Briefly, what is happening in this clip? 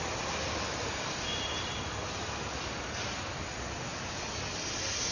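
City street traffic.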